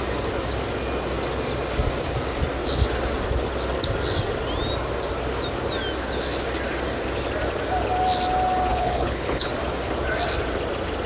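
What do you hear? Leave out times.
Steady, high insect chorus with a fine pulsing, under scattered short, high bird notes that drop in pitch.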